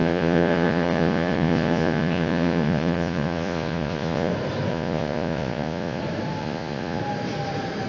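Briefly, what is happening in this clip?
Tatra T6A5 tram running along the track: a steady rumble of wheels on rails with a few faint clicks.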